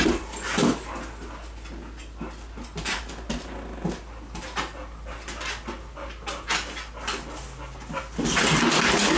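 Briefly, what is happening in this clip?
A boxer and a pit bull puppy playing together make dog noises in two loud bursts.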